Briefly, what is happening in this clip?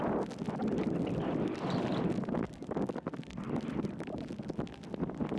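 Loud wind buffeting and handling rumble on the microphone of a camera carried on a moving horse, with the horse's hoofbeats as short knocks mixed in.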